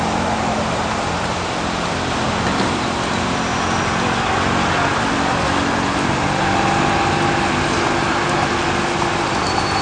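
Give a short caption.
A steady low mechanical hum over a constant background rush, like an engine running at a distance.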